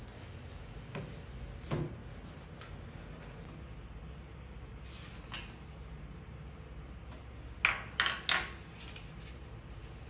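Cardboard boxes being handled and a small product box opened by hand: a few soft knocks and taps in the first half, then a quick cluster of crisp cardboard scrapes about seven and a half seconds in, over a low steady room hum.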